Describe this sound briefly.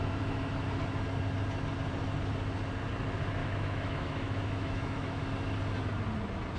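Heavy vehicle engines running in a busy yard.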